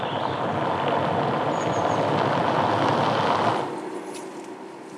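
Car driving along a road toward the listener: steady tyre and engine noise that builds slightly, then cuts off about four seconds in to a quieter, steady hum.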